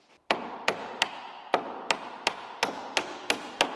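Hammer driving nails into rough wooden planks: a quick, even series of about eleven blows, roughly three a second, each ringing briefly.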